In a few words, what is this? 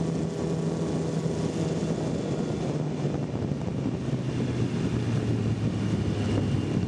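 motorcycle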